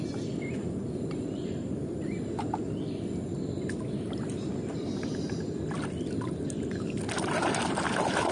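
A hand sloshing a toy car through a plastic tub of water, over a steady low background rumble. About seven and a half seconds in it becomes vigorous splashing and churning for a couple of seconds, the loudest part, then stops abruptly.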